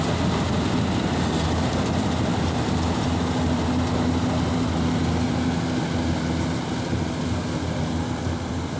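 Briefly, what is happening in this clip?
Yanmar AW70GV rice combine harvester's diesel engine running steadily at low speed.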